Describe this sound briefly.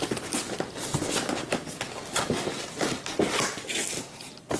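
Cardboard scraping and rubbing as a snug outer sleeve is worked off a cardboard box, with many irregular clicks and taps of fingers and cardboard edges.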